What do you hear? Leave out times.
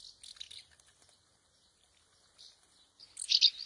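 House martins chirping.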